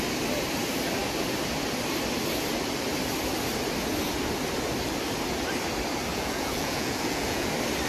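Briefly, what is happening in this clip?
Ocean surf breaking on a sandy beach as a steady wash of noise, with wind rumbling on the microphone.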